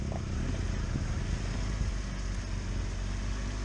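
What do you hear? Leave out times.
Triumph Tiger 1200's three-cylinder engine running at low speed on a muddy track, its revs rising and falling.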